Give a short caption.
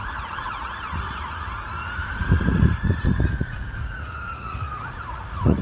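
Two Scania P280 fire engines' sirens, rapidly switching through quick yelping sweeps, with two slower wails that rise and fall. Low rumbling thumps hit the microphone several times.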